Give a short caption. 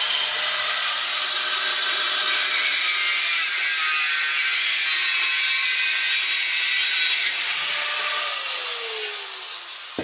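Water pouring out of an old steel propane cylinder onto a drain grate.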